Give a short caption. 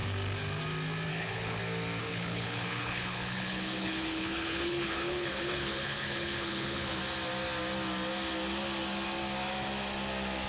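A pulling truck's engine at full throttle, dragging the weight-transfer sled.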